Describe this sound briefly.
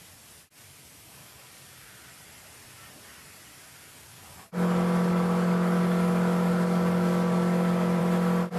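Compressed-air paint spray gun hissing as colour is sprayed on, in passes broken by short stops.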